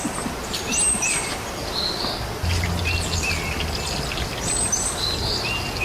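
Birds singing faintly: short, sharply inflected high chirps repeated in similar phrases every second or two. A faint steady low hum comes in about two and a half seconds in.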